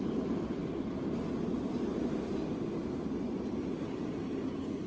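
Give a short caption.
PATH PA5 subway train accelerating out of an underground station. A motor whine rises in pitch over a heavy wheel-and-rail rumble that is loudest as the cars run past.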